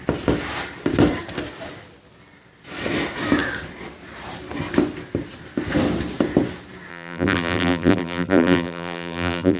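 Handling noises from an artificial flower tree and its plastic pot: rustling of the plastic blossoms and a run of sharp clicks and light knocks as it is moved and worked on, with a short pause about two seconds in.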